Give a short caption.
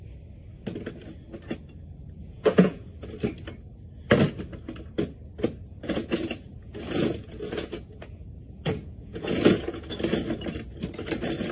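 Small metal hand tools clinking and clattering as someone rummages through them, hunting for the right Allen wrench or bit.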